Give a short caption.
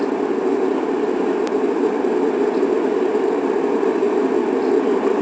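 Freight train passing.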